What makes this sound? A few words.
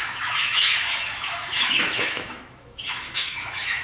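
budgie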